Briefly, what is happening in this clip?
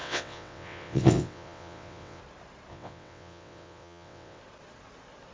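A ramrod rattles and knocks in the smoothbore barrel of a .69-calibre French 1777 flintlock cavalry pistol as the load is seated.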